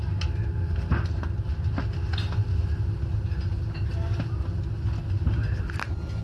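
Stadler Citylink Class 399 tram-train running along mainline track, heard from the driver's cab: a steady low rumble with a constant hum, and scattered clicks and rattles, one sharper click about five and a half seconds in.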